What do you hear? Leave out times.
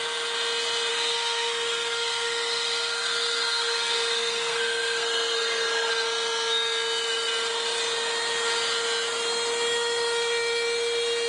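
Cordless drywall rotary cutter with a 1/8-inch bit spinning at about 30,000 rpm, a steady high whine while it cuts a circle through gypsum plasterboard. A vacuum cleaner hisses steadily alongside it, drawing the dust through a clip-on extraction adapter.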